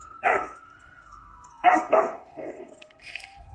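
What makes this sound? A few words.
dog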